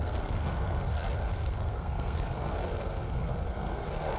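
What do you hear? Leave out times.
F-15E Strike Eagle's twin jet engines in afterburner on takeoff.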